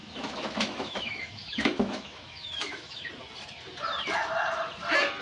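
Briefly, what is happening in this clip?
Chickens clucking over and over in short falling calls, with a few knocks and rustles of whole fish being lifted from a woven basket and dropped into a styrofoam box.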